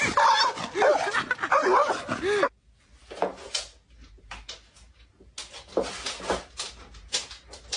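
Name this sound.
dog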